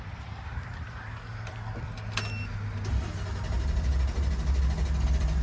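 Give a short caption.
Chevrolet C10 pickup's engine being run on a freshly replaced ignition coil to test whether the coil was the fault.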